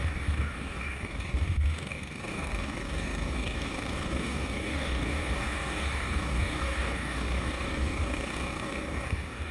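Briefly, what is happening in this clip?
Onboard sound of a Sodi rental kart's Honda engine under way, its pitch climbing slowly again and again as it pulls out of corners, over heavy wind rumble on the camera housing. A few sharp knocks stand out.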